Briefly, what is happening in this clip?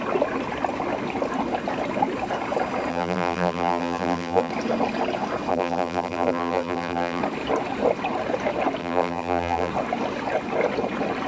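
Steady trickling and bubbling of aquarium water circulation, the continuous splash of a tank's filter or aeration.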